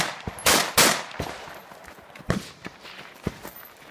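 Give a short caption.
Semi-automatic rifle fired in quick pairs and short strings of shots, each shot with a short echo.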